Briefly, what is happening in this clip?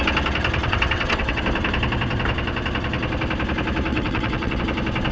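Small fishing boat's engine starting up.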